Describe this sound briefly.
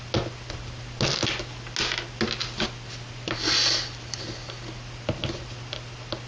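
Scattered sharp clicks and taps of a metal hand driver and small metal and plastic hobby parts being handled and fitted.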